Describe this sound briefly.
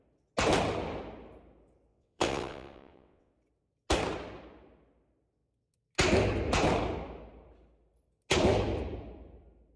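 Gunshots from a Taurus Judge Public Defender Poly .410/.45 Colt revolver in an indoor range, each a sharp crack that echoes off the walls. Two single shots come with quieter handling clicks between them.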